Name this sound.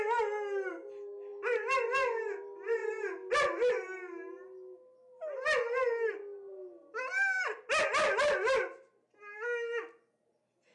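dog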